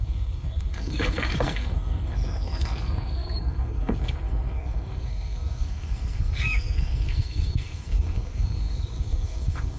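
Outdoor ambience at the water's edge: a steady low rumble with scattered thin bird calls and a few clicks and knocks.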